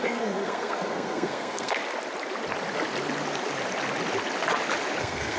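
Shallow stream running over stones: a steady rush of water, with one short sharp click about two seconds in.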